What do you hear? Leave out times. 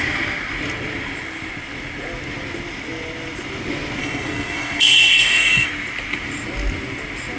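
Wind and road noise from riding a bicycle.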